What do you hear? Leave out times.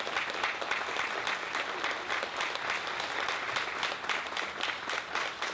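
Audience applauding: many hands clapping steadily without a break.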